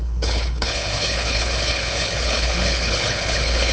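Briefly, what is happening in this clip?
Cordless DeWalt drill spinning a chamfer bit in the screw holes of a machined metal box.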